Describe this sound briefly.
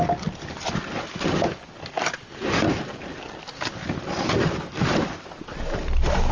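Split birch firewood logs being stacked onto a loaded sled, wood knocking and clattering against wood at irregular intervals, with rustling of the fabric sled bag.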